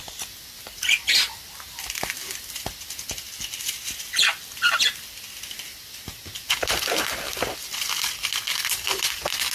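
Paper crinkling and rustling as a seed treat in a paper cupcake liner, nested in shredded crinkle paper, is set down on a wooden perch, then a budgerigar picking at the crinkle paper and seed cake with its beak: scattered crackles and ticks, busiest for a few seconds after the middle.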